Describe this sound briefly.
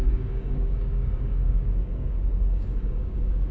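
Road and engine noise heard from inside a moving car's cabin: a steady low rumble.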